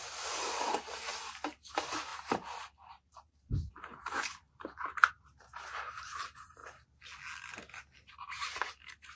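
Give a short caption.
Cardboard and paper being handled as a Samsung Galaxy A12's retail box is opened: irregular rustling and sliding of the box and its paper inserts.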